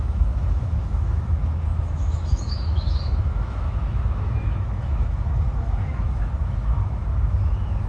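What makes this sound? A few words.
bird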